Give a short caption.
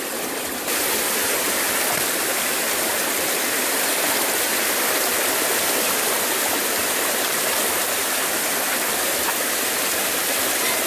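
Steady rush of flowing creek water, with a few faint knocks.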